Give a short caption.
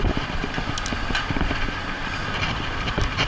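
A bicycle riding on paved road: tyre and chain noise under wind rushing over the microphone.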